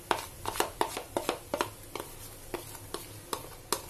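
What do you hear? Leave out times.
A spoon scraping and tapping against a plastic bowl as thick dhokla batter is scraped out.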